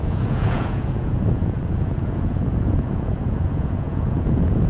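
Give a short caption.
Heavy wind rumble on the microphone of a camera moving along a road, mixed with road and vehicle noise.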